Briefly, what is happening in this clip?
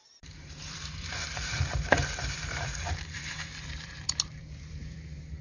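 Electric citrus juicer running with a steady hum as orange halves are pressed on its reamer, with a wet pressing noise and a few clicks.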